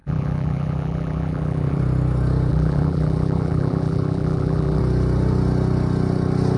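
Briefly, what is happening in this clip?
Small engine-driven pressure washer running steadily, its water jet hissing against a tractor's body and tyres.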